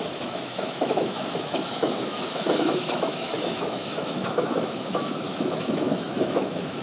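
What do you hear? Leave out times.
Steam-hauled passenger train passing at low speed.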